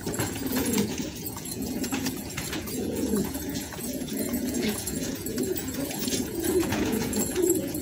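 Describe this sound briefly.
A flock of racing homer pigeons cooing, many low coos overlapping with no break.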